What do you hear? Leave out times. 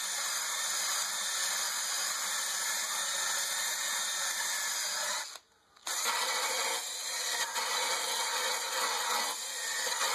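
Cordless drill spinning a wire brush against an aluminum snow shovel blade, scrubbing off rust around the rivet hole to prepare the metal for brazing.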